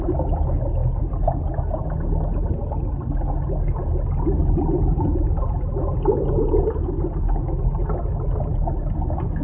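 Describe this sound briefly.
Underwater ambience: a steady low rumble and gurgling of moving sea water.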